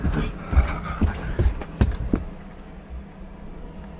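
Feet stamping on a campervan floor in an excited dance: a regular run of thuds about two or three a second, stopping about two and a half seconds in.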